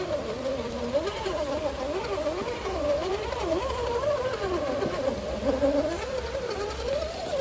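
Electric motor and gear whine of an RC crawler truck, its pitch rising and falling quickly with the throttle as it crawls over rocks.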